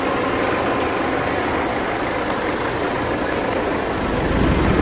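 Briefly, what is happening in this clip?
City street traffic noise: vehicles running on the road.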